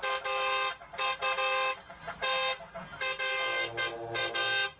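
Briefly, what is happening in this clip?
Tour bus horns honking in a rapid run of short rhythmic toots.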